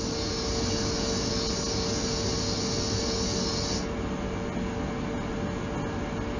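Ultrasonic tank of water running: a steady hiss over a constant hum. The high hiss drops away about four seconds in, leaving a lower, quieter hum.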